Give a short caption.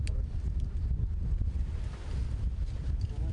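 Wind buffeting the microphone, a fluctuating low rumble.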